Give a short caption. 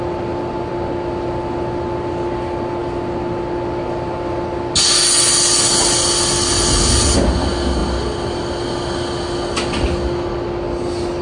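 Standing 415 series 1500-subseries electric train car heard from inside: a steady electrical hum.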